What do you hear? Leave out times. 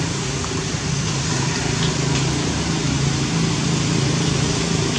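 Steady low rumble of a motor vehicle engine running nearby, with a few faint ticks.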